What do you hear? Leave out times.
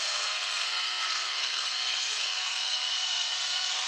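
DeWalt 14-inch cold cut (dry cut) chopsaw with a 79-tooth metal blade starting up and cutting through a metal pipe, fed with just the weight of the hand: a loud, steady cutting sound with high ringing tones.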